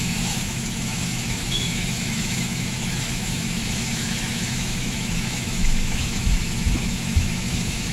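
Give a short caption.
Bacon strips sizzling in a frying pan: a steady high hiss of frying fat, with a few brief clicks as the strips are moved about in the pan.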